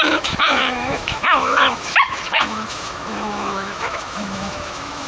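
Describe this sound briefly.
White Swiss Shepherd dogs and puppies playing.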